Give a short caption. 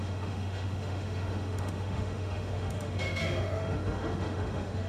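Heavy diesel machinery of a sand pit, excavators and dump trucks, running with a steady low engine drone.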